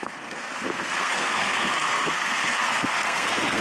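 Small river waves lapping and washing against shore ice: a steady rushing wash that fades in over the first second, with a few faint knocks.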